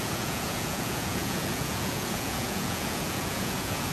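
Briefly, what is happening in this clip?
Waterfall: water pouring over rock ledges into a pool, a steady, even rush.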